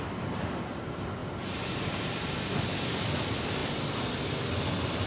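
Machinery noise from a melamine short-cycle lamination line, a steady rumble; about one and a half seconds in, a loud steady hiss suddenly starts and continues.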